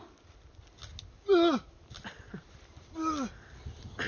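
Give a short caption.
A man grunting with effort through a set of pull-ups.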